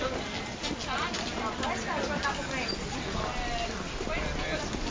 luino, lago maggiore, mercato, markt, italien, marktbetrieb
Luino Varese, Italien